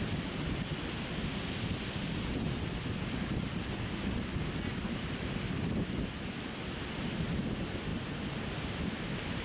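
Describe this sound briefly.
Strong wind noise on the microphone over steady surf breaking on the shore.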